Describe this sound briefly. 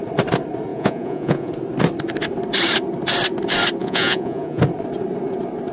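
Scattered ratchet clicks on the fasteners of a CAV DPA injection pump's cover.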